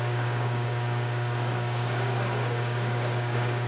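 Steady low electrical hum with a faint hiss, unchanging throughout; no distinct mechanical sound.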